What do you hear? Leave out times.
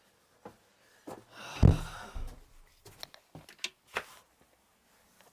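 Footsteps and scuffing as a person climbs out of an underground root cellar.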